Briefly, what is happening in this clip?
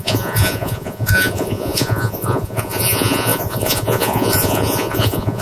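Metal fork clinking and scraping against a ceramic plate in many short taps, mixed with close-up chewing of soft noodles.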